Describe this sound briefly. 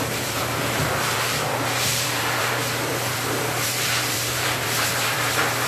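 Dog grooming blower dryer running steadily: a continuous rush of air from its hose nozzle over a low motor hum.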